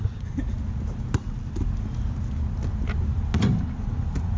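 A basketball bouncing on the court as it is dribbled: a handful of sharp, irregularly spaced bounces over a steady low rumble.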